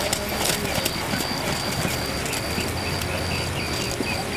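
Horses' hooves beating on a sand arena as horses are ridden past, the hoofbeats soft and muffled.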